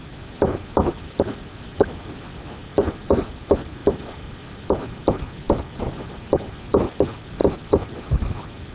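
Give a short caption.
Marker pen tapping and knocking on an interactive whiteboard surface while letters are written.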